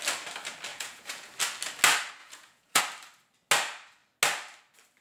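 Metal meat mallet hammering a paper-covered sheet of hardened homemade hard candy on a countertop to break it into pieces: a quick run of blows in the first two seconds, then three separate sharp strikes about three-quarters of a second apart.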